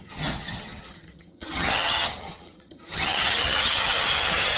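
DEERC 9300 1:18 RC truck's small electric motor and gears whirring in throttle bursts: four bursts, the last and longest starting a little before three seconds in.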